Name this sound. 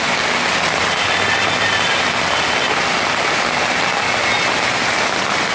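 rain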